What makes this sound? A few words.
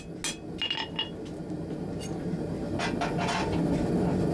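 hammer and anvil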